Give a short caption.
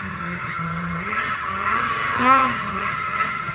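Polaris RMK Pro snowmobile's two-stroke engine running under load while ploughing through deep snow. Its pitch rises and falls with the throttle.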